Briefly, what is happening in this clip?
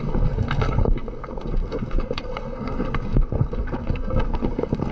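Underwater sound picked up by a camera below the surface: a muffled low rumble of water moving past, broken by scattered clicks and knocks.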